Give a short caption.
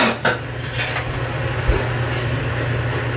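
Kitchen utensils and dishes being handled: scattered knocks and clicks.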